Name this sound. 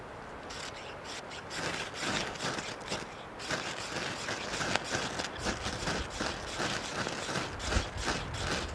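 knife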